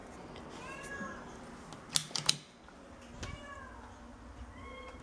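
Kitten meowing three times, short high meows that rise and then fall in pitch. A quick run of three sharp clicks comes about two seconds in.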